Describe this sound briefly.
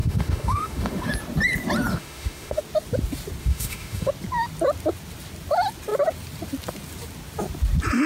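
Six-week-old Shetland Sheepdog puppies making many short, squeaky yips and whimpers as they play.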